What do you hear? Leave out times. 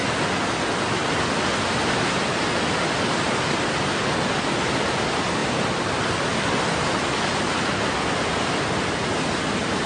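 Steady, unchanging rushing noise of a waterfall.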